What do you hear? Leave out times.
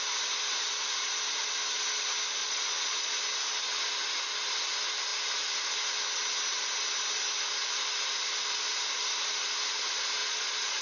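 Electric rotary tool running steadily with an abrasive drum grinding down a small wooden stick held against it: a constant motor whine over the even hiss of abrasive on wood.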